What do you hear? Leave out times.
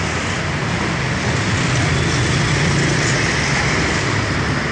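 Steady road traffic, mostly motorcycles with some cars and a minibus, passing one after another: a continuous low engine hum with each vehicle swelling and fading as it goes by. A brief lull comes late on before the traffic builds again.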